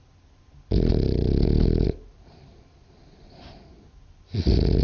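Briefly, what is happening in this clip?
French bulldog snoring in its sleep.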